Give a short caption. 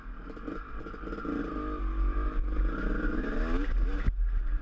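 Dirt bike engine running steadily with a few brief revs.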